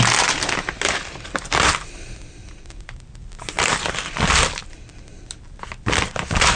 Sound effects > Human sounds and actions
Dropping groceries plastic packet into a supermarket basket Humdrum
Dropping groceries plastic packet into a supermarket basket
basket, supermarket, grocery, groceries